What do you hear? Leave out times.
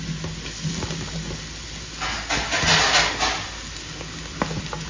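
A spatula stirring and scraping coconut paste frying in coconut oil in a hot pan.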